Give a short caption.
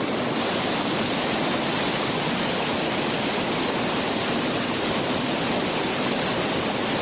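Steady rush of whitewater rapids pouring over and around boulders in a creek running at about 1820 cfs.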